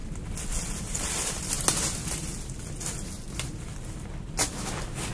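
Nylon tarp fabric and dry fallen leaves rustling in swells as the tarp corner is pulled and adjusted by hand, with two sharp clicks about one and a half and four and a half seconds in.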